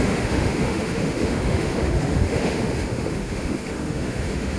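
Wind blowing on the microphone over the wash of sea waves against shore rocks: a steady, uneven low noise.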